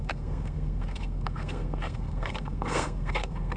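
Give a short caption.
Handling noise from a fishing landing net being fitted to its pole.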